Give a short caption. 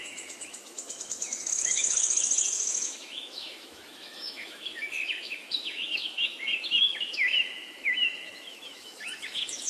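Small songbirds singing.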